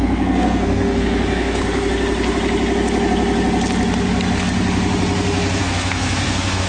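Car engine idling steadily just after a cold start at about minus 40 degrees, having sat for three days in a blizzard.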